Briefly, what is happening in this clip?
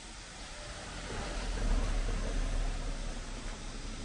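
A small car driving past on the street.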